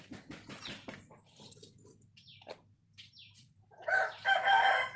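Chickens clucking, loudest from about three and a half seconds in, a run of short broken pitched calls, after a stretch of quieter clicks and taps.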